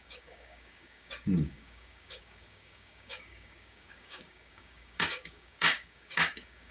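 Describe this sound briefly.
Typing on a keyboard.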